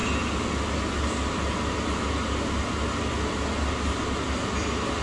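Steady low rumble with an even background hiss, unchanging in level throughout.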